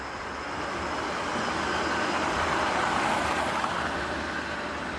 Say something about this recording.
Soundscapes > Urban
Electric tram operating on metal rails. High-pitched rail friction and metallic wheel screech, combined with steady electric motor hum. Rhythmic clacking over rail joints, bell or warning tone faintly audible. Reflections of sound from surrounding buildings, creating a resonant urban atmosphere. Recorded on a city street with embedded tram tracks. Recorded on iPhone 15 in Tampere. Recorded on iPhone 15 outdoors at a tram stop on a busy urban street. Used for study project purposes.
public, transportation, tram